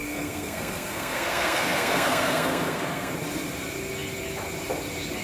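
Ground firework burning on pavement and spraying sparks with a steady rushing hiss that swells louder for a second or so partway through, then settles back.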